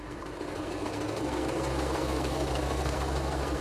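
Heavy diesel engine of dump machinery running, with a low, uneven throb that grows louder about one and a half seconds in.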